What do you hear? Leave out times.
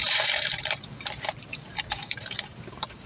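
A person eating a hash brown.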